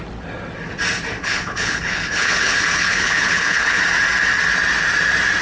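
OBS Engine RTA being drawn on while its coil fires: a hiss of air pulled through the top airflow over the sizzling coil. It comes as a few short pulls about a second in, then one long steady draw that stops near the end.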